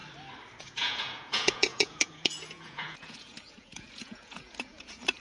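Steel serving spoon clinking and scraping against steel plates, with a quick run of sharp clinks about one and a half seconds in and a few lighter taps after.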